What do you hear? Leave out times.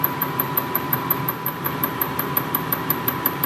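A small electric workshop machine running steadily with a hum, a steady whine and a faint high tone.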